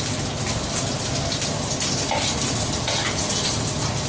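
Blended chili, onion, garlic and ginger sambal paste sizzling in hot oil in a wok, a steady crackle, with a few light clinks of a spoon against a bowl as chili sauce is spooned in.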